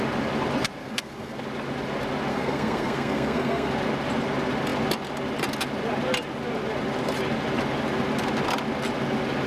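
An engine idling steadily, with a few sharp metallic clicks from cartridges and magazines being handled.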